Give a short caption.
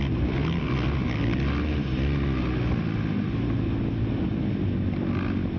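Race quad (ATV) engine heard on board while it is ridden hard on a dirt motocross track, its revs climbing and dropping again and again through gear changes and corners.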